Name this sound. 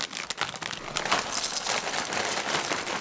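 snack bag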